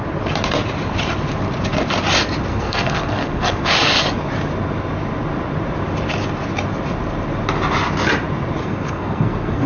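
Cardboard tea packaging and a paper tea bag being handled: several short crisp rustles and snaps, and a longer tearing rustle about three and a half seconds in as a die-cut cat-shaped tea-bag tag is pulled free of its card, then more light paper rustling.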